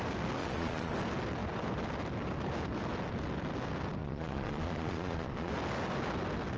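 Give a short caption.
Loud, steady wind rushing over the microphone of a phone carried on a moving two-wheeler at highway speed, mixed with road and engine noise.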